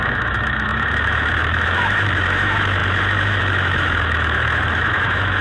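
Land Rover engine running steadily as it drives a rutted off-road dirt track: a constant, loud low drone with a heavy rushing noise over it.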